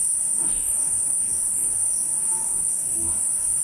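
Steady high-pitched chirring of insects.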